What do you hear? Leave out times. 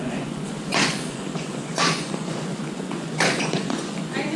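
Badminton rackets striking a shuttlecock in a rally.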